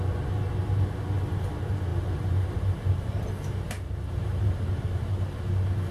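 Steady low rumble of a moving Amtrak passenger train, heard from inside its rear car, with one sharp click about three and a half seconds in.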